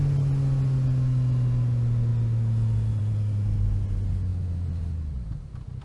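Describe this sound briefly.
Motorcycle engine accelerating hard through the gears: the note climbs.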